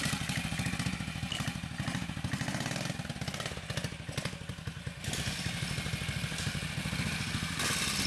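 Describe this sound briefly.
Classic trials motorcycle engines running at low revs and blipping up and down in pitch as the bikes pick through a slow, tight section.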